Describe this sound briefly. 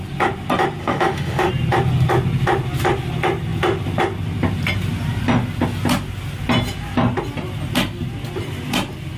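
Butcher's cleaver chopping goat meat and bone on a wooden log chopping block.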